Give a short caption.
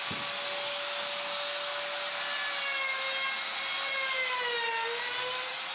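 A few light knocks.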